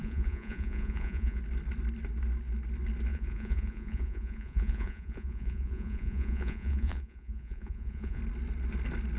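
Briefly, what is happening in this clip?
Steady low wind rumble on the microphone, mixed with tyre and road noise, from a handbike riding at speed on asphalt.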